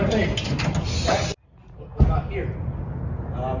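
Mostly indistinct talking. The sound cuts out abruptly for about half a second in the middle, then comes back with a single sharp knock.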